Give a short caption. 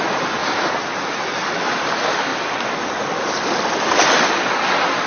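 Concrete Genie floor grinder running, grinding epoxy coating off a concrete floor: a steady noisy grinding sound that swells louder several times.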